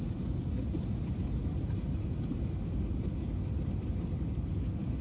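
Airliner cabin noise heard from a window seat: a steady, loud low rumble of the jet engines and airflow.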